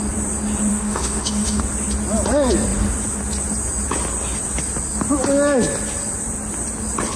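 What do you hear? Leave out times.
Steady high-pitched insect chorus, like crickets chirring.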